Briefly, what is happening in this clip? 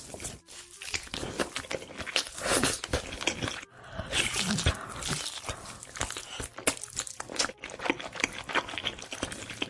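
Close-miked ASMR biting and chewing of crispy fried chicken: loud, crackling crunches of the battered crust, bite after bite, with chewing in between.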